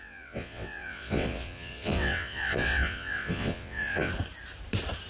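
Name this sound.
footsteps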